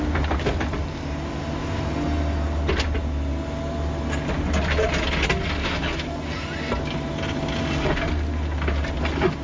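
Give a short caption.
Bobcat E45 mini excavator's diesel engine running under load, heard from the cab, a steady low drone with a higher whine that wavers as the arm and bucket work. Scattered clunks and scrapes of the bucket digging in rock.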